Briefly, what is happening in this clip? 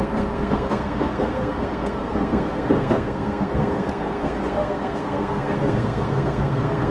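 Running noise inside a JR East 215 series double-decker electric train: a steady rumble and hum, with occasional clicks of the wheels over rail joints.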